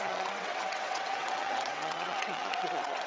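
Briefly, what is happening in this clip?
Large ballpark crowd applauding steadily, with voices carrying over the clapping.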